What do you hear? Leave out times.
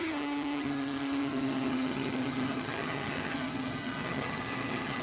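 Yamaha R6 sport bike's inline-four engine running at high revs on track, heard onboard with wind rush over it. The engine note climbs and sags slowly, with three brief sharp dips in pitch.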